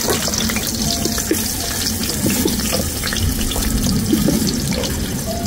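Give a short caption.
Knife slicing raw potatoes on a wooden cutting board, with scattered soft knocks, and potato slices being put into a pot of water with small splashes and drips. A faint steady hiss runs underneath.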